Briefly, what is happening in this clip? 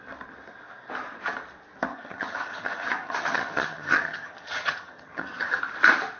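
Trading card packs and cards being handled by hand.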